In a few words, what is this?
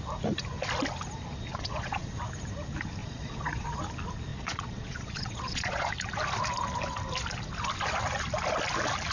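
water splashing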